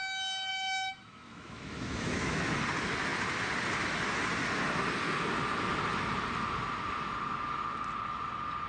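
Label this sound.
train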